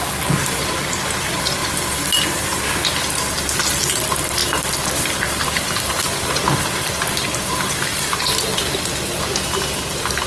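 Breaded silkworms deep-frying in hot oil: a faint steady sizzle with scattered small pops and crackles.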